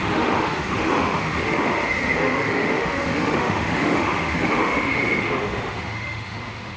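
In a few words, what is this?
train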